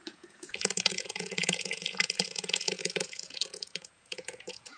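Liquid pouring and splashing for a couple of seconds, with scattered clicks and light knocks.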